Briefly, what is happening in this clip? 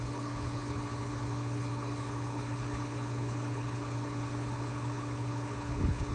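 Above-ground pool sand-filter pump motor running with a steady electric hum.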